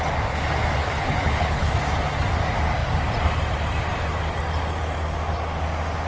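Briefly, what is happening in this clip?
Odakyu Romancecar electric express train running past over a level crossing.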